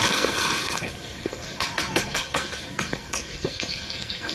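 Water poured from a plastic bucket splashing into a muddy, water-filled pit, followed by a run of sharp clicks and taps.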